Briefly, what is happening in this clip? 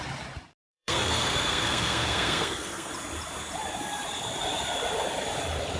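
Water rushing through a concrete irrigation channel, with low rumble on the microphone.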